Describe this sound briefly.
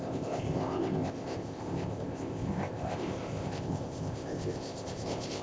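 Pencil scratching on paper in quick, short strokes as palm fronds are sketched.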